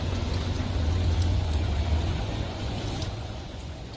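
Low engine rumble of a vehicle that fades out about two seconds in, over a steady hiss of rain falling on standing floodwater.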